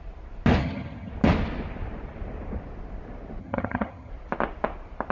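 Aerial firework shells bursting: two loud booms with long echoing tails about a second apart, then a quick run of smaller sharp cracks near the end.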